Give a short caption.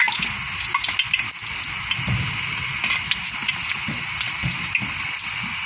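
Vegetable balls deep-frying in hot oil in a wok.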